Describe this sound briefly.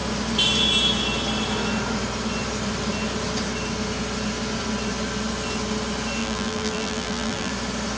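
Kubota DC68G Harvesking combine harvester's diesel engine running steadily as the machine moves on its tracks.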